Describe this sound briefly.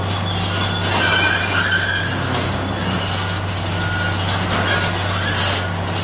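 Komatsu PC1250 demolition excavator's diesel engine running with a steady low drone. Over it come high metallic squeals and scattered clanks from the grapple working steel scrap and rubble.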